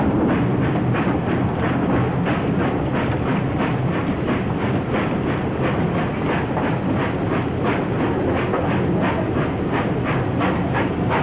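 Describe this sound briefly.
Heritage railway coaches running along the track, heard from an open carriage window: a steady rumble of wheels on rail with a regular clickety-clack as they pass over the rail joints.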